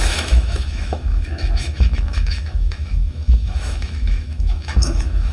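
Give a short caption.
Scraping and rustling from handling resin-mixing cups and stir sticks.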